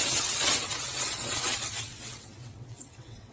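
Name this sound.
plastic bag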